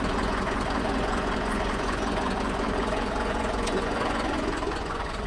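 Mahindra Yuvo Tech+ 585 tractor's diesel engine running steadily, with a faint click about three and a half seconds in and a couple of light clicks near the end.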